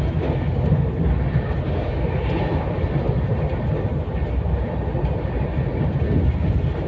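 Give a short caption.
Steady running noise of a passenger train at high speed, heard from inside the coach: a continuous low rumble of wheels on rails.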